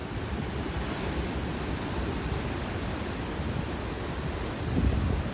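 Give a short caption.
Ocean surf breaking and washing steadily, mixed with wind buffeting the microphone.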